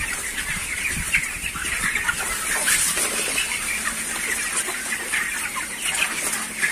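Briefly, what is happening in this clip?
A large flock of white broiler chickens clucking and peeping all at once, a dense, continuous chatter of many overlapping short calls.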